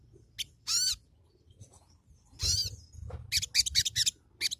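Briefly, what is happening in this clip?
Sogon (sogok ontong), a small sunbird-family songbird, calling in short sharp high chirps broken by several bursts of fast rattling trills.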